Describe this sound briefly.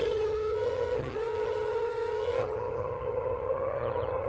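2012 Red Bull RB8 Formula One car's 2.4-litre V8 accelerating hard from a standing start, its high note climbing and dropping at each upshift, the rear wheels spinning on the slippery surface in first gear.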